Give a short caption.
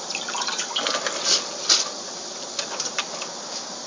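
Scattered light clicks and taps of kitchenware being handled.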